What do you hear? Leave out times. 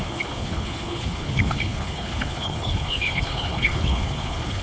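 Evening outdoor ambience: steady high-pitched insect trilling with scattered short bird chirps and a low rumble underneath.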